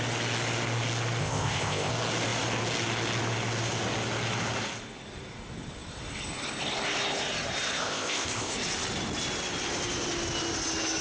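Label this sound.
turboprop airplane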